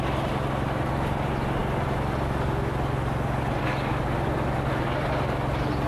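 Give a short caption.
Steady low mechanical hum of a running machine over outdoor background noise.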